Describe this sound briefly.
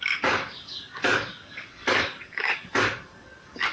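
Chunky plastic building blocks clacking together and knocking on a tiled floor.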